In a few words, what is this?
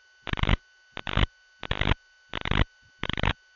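noise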